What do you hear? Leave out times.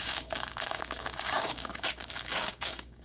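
Foil trading-card pack being torn open and crinkled by hand.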